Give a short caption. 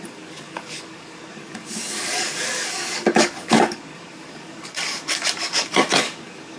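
Cordless drill driving 1¼-inch pocket-hole screws into pine in short whirring bursts, broken by sharp clicks and knocks of the bit, screws and wood being handled.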